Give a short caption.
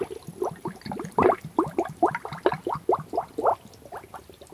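Small water splashes and sloshing as a hand and a plastic-bottle fish trap move just under the surface of a water tank.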